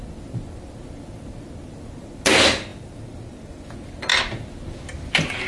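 A single shot from a Cometa Fusion Model 95 .22 spring-piston air rifle about two and a half seconds in, a sharp crack with a short ringing tail and the loudest sound here. Two quieter sharp clacks follow, the second with a brief rasp near the end.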